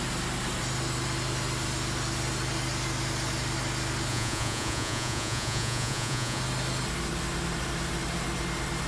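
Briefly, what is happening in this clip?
Wood-Mizer LT15 Wide portable band sawmill running steadily, its engine driving the band blade through a log.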